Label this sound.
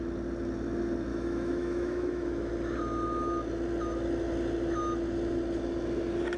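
truck engine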